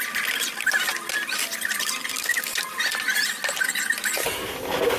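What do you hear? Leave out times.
Handling noise as the metal cover comes off a TV's connection box and its circuit board is lifted out: scattered light clicks and taps, with faint thin squeaks.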